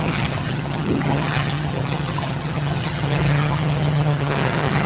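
Rushing creek water, a steady noisy wash with wind buffeting the microphone. A low steady hum sounds through the middle for about three seconds.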